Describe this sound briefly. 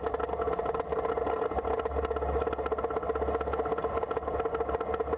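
Battle tank's engine and running gear, heard loud and close from a camera mounted on the turret, running with a steady mechanical drone.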